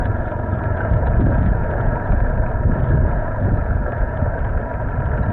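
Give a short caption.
Low, uneven wind rumble on a bicycle-mounted camera's microphone while riding, over a steady mid-pitched hum.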